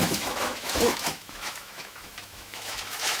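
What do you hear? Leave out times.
Thin plastic wrapping around a vacuum-packed foam mattress crinkling and rustling steadily as it is handled and the mattress unfolds and expands under it.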